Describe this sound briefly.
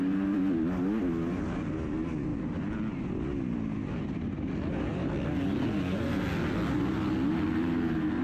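Dirt bike engine racing, heard close up from on the bike: its pitch rises and falls over and over as the rider opens and closes the throttle and shifts.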